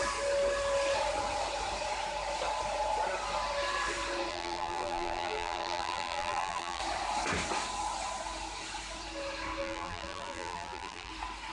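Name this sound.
bang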